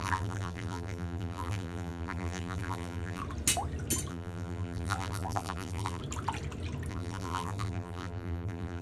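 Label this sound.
clicks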